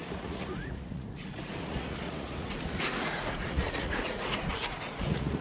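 Steady rushing noise of wind and surf, a little louder about halfway through.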